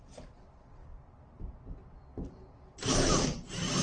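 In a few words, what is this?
cordless drill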